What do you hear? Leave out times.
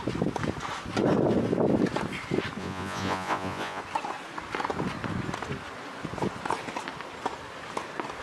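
Tennis rally on a clay court: sharp racket-on-ball strikes and players' footsteps on the clay, with indistinct voices in a few short stretches.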